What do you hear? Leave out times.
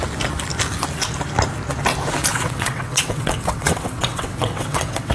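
Biting and chewing of spice-coated grilled skewers, a constant run of irregular sharp crunchy clicks with no pause.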